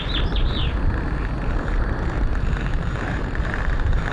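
Wind rumbling on the microphone, a steady low noise. In the first second, a bird gives a quick run of short, falling chirps.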